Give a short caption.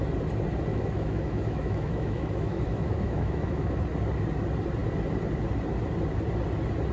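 Tugboat's diesel engine running steadily under load while towing, a continuous low drone with a faint steady high whine above it.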